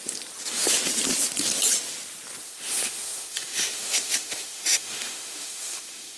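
Camera gear being handled: a mirrorless camera with a macro lens is taken out of a fabric camera bag and turned over in the hands. It makes rustling of fabric with a scatter of sharp clicks and small knocks, loudest about half a second in and again around three and a half to four and a half seconds in.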